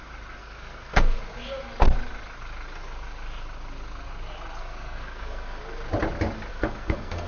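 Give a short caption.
Toyota Innova Reborn's 2.4-litre four-cylinder diesel engine idling steadily with a diesel clatter, a bit noisy as diesels are.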